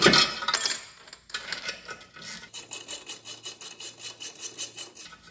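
Hand ratchet clicking steadily, about five clicks a second, as it runs in a bolt fastening the new lower ball joint to the control arm. A louder metal clatter from the socket and tool handling comes near the start.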